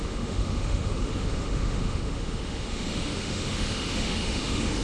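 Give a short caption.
Honda ADV150 scooter's single-cylinder engine running steadily while riding, under a heavy low rumble of wind and road noise.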